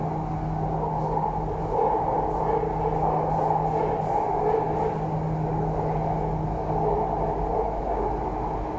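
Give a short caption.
Inside a moving elevated metro train: the steady running rumble of the train on its rails.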